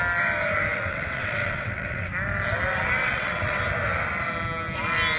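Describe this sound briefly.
A flock of sheep bleating, many calls overlapping one another.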